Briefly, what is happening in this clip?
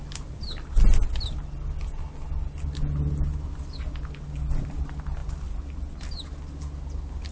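Scattered short, high bird chirps over a low rumble that rises and falls in gusts, with a few louder bumps.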